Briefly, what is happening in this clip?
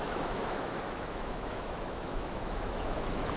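Ocean waves washing on a shore, a steady rushing with gentle surges.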